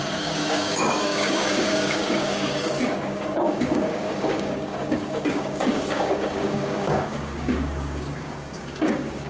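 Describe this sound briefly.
Cockatiel's beak pecking and tapping at the hard plastic lid of a food tub, irregular sharp taps and clicks, as the bird tries to get inside.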